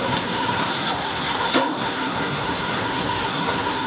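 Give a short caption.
Coffee cherry processing machinery running: the pulper and vibrating screen make a steady mechanical noise with a constant high whine.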